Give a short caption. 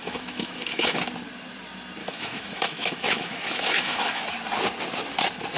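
Scattered taps and scrapes of cardboard packaging being handled, about five short clicks with quiet gaps between.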